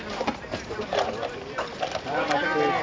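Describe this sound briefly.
People's voices talking and calling out, mostly unclear.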